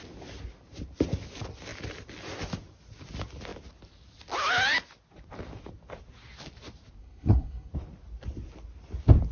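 Fabric rustling as a memory foam pillow is worked into its cover, with a zipper pulled shut in one rising stroke about four and a half seconds in. Two soft thumps follow near the end.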